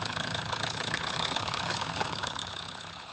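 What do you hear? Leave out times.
Plastic toy pieces clicking and tapping.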